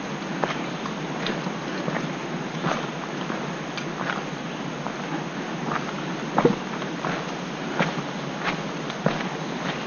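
A hiker's footsteps on a dirt forest trail at a steady walking pace, about one step every two-thirds of a second, with one louder step about six and a half seconds in.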